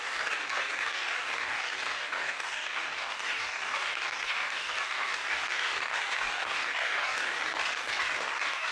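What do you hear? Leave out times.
Audience applause.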